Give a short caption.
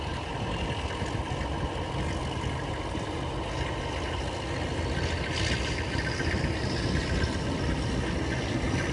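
Passenger train running on the rails behind a TCDD DE 24000 diesel-electric locomotive, heard from a carriage window as a steady rumble of wheels and engine.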